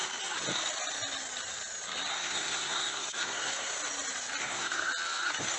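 Angle grinder running steadily. Its abrasive cut-off disc has been jammed in a steel rail and torn down to a ragged stub.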